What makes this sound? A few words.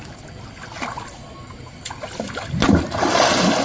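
pole splashing water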